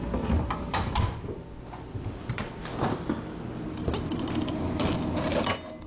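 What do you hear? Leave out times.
Irregular clicks, knocks and clatter of frozen food packages being shifted about inside a freezer.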